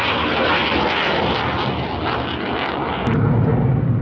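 Military jet aircraft flying overhead, a loud, continuous jet engine noise that shifts to a lower rumble about three seconds in.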